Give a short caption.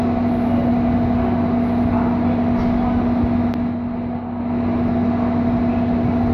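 Class 110 electric locomotive hauling a train of coaches away from a station platform.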